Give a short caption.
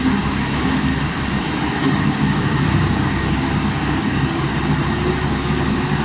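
A vehicle engine running steadily at an even speed as it drives along a road, with road and wind noise.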